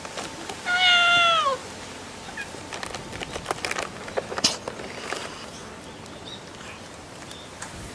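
A stray cat meows once, about a second in: one long meow that falls in pitch at the end. It is followed by scattered small clicks and crunches of cats eating food off the step.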